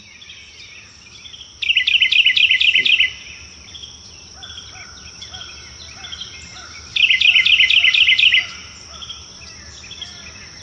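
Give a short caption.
Outdoor nature ambience: a steady high-pitched insect-like drone.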